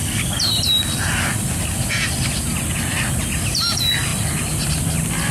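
A colony of white ibises and egrets calling from the trees: a running chatter of short, rough calls. Two sharp whistled notes from another bird cut through about half a second in and again about three and a half seconds in, each dropping in pitch and then levelling off.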